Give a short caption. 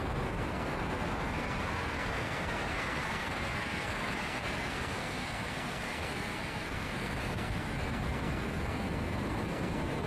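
Rough sea breaking heavily on a shingle beach.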